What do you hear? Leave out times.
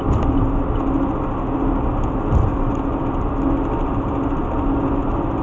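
Steady road noise heard from inside a vehicle cruising at highway speed: tyre and wind rush under a constant low engine hum.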